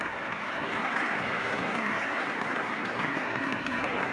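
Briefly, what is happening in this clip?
Spectators clapping steadily, with faint voices calling.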